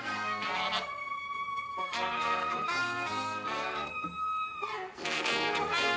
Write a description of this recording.
Ryan Quigley, Paul Towndrow, Konrad Wiszniewski, Allon Beauvoisin